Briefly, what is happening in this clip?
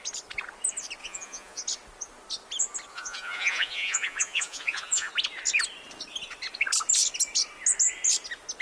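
Brown thornbill singing: repeated bursts of rapid, high, twittering notes separated by short pauses, with a few longer, lower held notes and other birds calling in the background.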